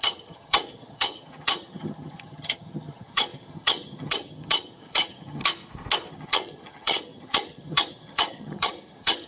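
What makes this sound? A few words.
hammer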